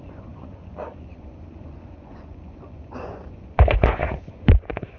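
Handling noise on a phone's microphone: a short cluster of loud thumps and rubbing beginning about three and a half seconds in, the loudest bump near the end, over faint background hiss.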